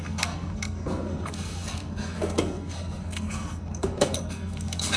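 Scattered clinks and knocks of chopsticks and tableware, with a metal steamer stack handled and ringing briefly near the end, over a steady low hum.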